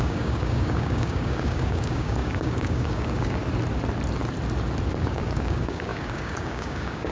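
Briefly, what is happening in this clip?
Steady rain falling on an umbrella held overhead, with scattered sharp drip ticks.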